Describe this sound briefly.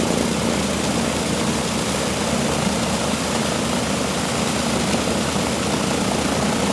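Lockheed L-1049G Super Constellation's Wright R-3350 turbo-compound radial engines running steadily, with propeller noise.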